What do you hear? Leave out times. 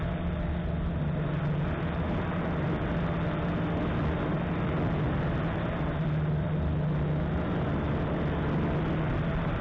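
F450 quadcopter's electric motors and propellers running loudly and steadily, heard close up from a camera on the frame.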